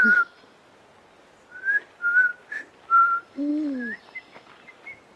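A series of short, clear whistled notes: two right at the start, then four more about one and a half seconds in. They are followed by a lower, longer note that slides down and fades.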